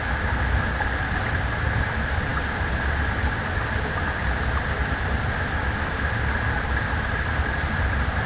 Lithuania, Pakalniai dam explored
4 tracks: 2 omnis and 2 hydros on the dam
10 July 2017, 12:25